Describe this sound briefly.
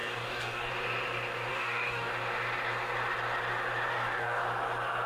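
Nuova Simonelli Appia Life espresso machine's automatic steam wand steaming milk in a pitcher.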